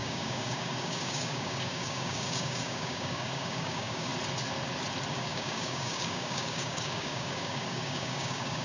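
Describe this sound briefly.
Steady hiss and hum of vegetables cooking in a frying pan on a gas stove, with light crackles and rustles as handfuls of cut cabbage are dropped into the pan.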